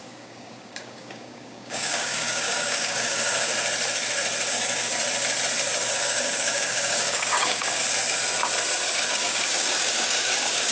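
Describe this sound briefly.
Small LEGO Power Functions electric motor driving the truck's geared winch, running with a steady whine and gear noise and a few sharp clicks.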